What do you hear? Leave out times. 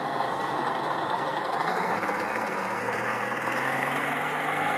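Radio-controlled scale construction machines running with a steady, diesel-like engine sound.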